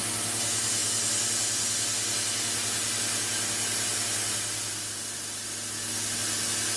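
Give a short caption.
CNC mill spindle running a 1/8-inch carbide end mill along a slot in 304 stainless steel.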